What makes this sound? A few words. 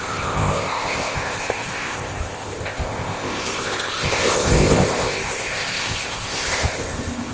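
waves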